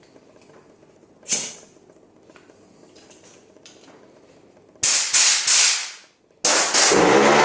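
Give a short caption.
Short hissing blasts of compressed air from a blow gun drain the tank of a Pattfield PE 833K portable air compressor.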